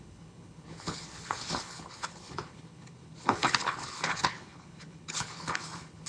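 Pages of a large picture book being turned by hand: a string of short paper rustles and flaps starting about half a second in, loudest around the middle.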